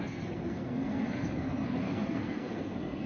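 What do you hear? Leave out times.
Double-stack container freight train rolling past close by: a loud, steady rumble of steel wheels on rail.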